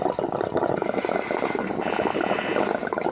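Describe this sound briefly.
Water bubbling rapidly through a glass water pipe as it is inhaled from in one long, unbroken pull.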